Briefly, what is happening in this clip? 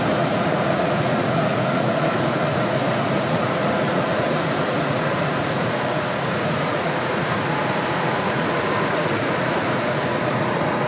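Loud, steady rush of air from the cooling fans and air handling of the Titan supercomputer's cabinets, with a couple of steady hum tones running through it.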